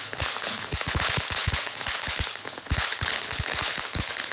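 Ground firework spraying sparks: a steady hiss that starts suddenly, with many irregular sharp crackling pops throughout.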